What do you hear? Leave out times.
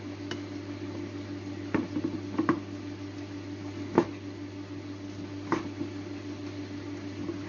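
Chef's knife chopping cooked pork on a wooden chopping board.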